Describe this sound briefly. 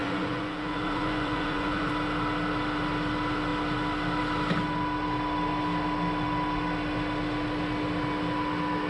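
Metal lathe running, taking a light final turning pass on a 4140 steel shaft.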